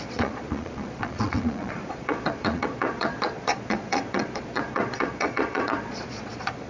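A hand tool working on the riding mower's metal frame: sharp metallic clicks in a quick series, about four or five a second for a few seconds, with a few scattered clicks before it.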